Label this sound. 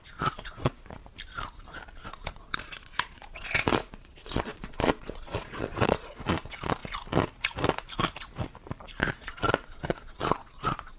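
ice chewing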